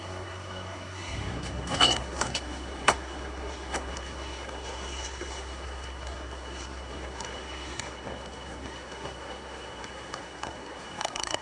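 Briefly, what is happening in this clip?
Sailboat's inboard engine running slowly while the boat motors through the harbour.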